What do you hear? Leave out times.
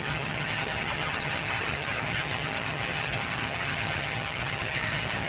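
Steady sizzle of raw chicken pieces frying in oil with sautéed garlic and onion in a wok over a low flame, with a few faint clicks.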